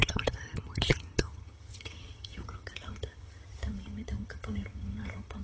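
Dress fabric handled and rubbing against a close microphone: loud crackling and knocks for about the first second and a half, then softer rustling with low whispering.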